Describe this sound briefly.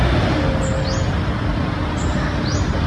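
Street traffic noise.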